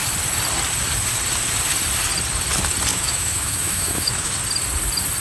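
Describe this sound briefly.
Insects trilling steadily in the grass, a continuous high-pitched buzz with a faint regular pulse over it. A few faint scrapes and ticks come from dirt being shaken through a wire-mesh sifter over a foothold trap bed.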